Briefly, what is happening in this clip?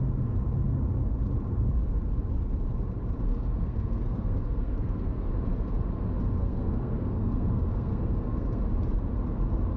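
Steady low rumble of a car driving at speed on a country road, tyre and engine noise heard from inside the cabin.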